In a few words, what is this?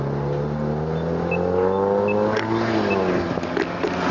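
car engine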